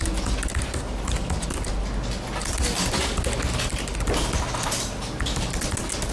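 Typing on a computer keyboard: irregular key clicks with a steady low hum underneath.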